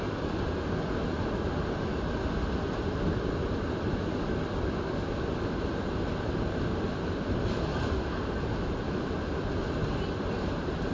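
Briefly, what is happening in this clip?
Montreal Metro MR-73 rubber-tyred train running at speed through a tunnel, heard from inside the car: a steady, dense rumble and rush that holds an even level throughout.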